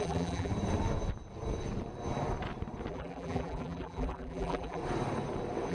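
Helicopter hovering overhead on a longline sling-load delivery, its rotor running steadily with a close, pulsing beat.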